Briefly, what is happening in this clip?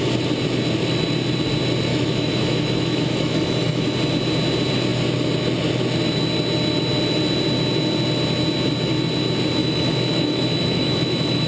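Steady cockpit noise of a TA-4J Skyhawk in flight: its Pratt & Whitney J52 turbojet and the rush of air over the canopy, heard from inside the rear cockpit, with steady high-pitched whines and a low drone that do not change.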